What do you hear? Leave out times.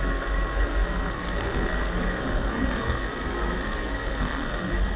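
Off-road 4x4 engine running steadily as the vehicle drives over rough dirt ground, loud on the onboard camera's microphone.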